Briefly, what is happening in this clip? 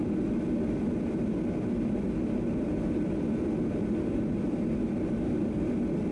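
Steady cabin noise inside a Boeing 737-800 taxiing on the ground, its CFM56-7B jet engines running at an even, unchanging level, heard through the cabin as a deep rumble with a faint whine on top.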